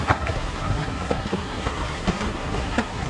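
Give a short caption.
Train ride heard from an open coach window: passenger coaches running along the track with a steady rumble, and the wheels clicking over rail joints again and again.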